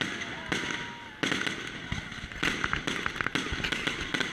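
Fireworks going off overhead: a quick, irregular string of sharp cracks and pops, coming thickest in the second half.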